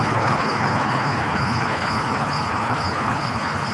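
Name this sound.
cricket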